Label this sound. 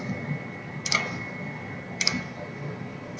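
computer mouse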